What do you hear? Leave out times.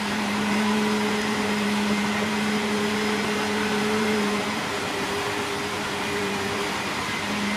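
Steady low machine hum over a hiss.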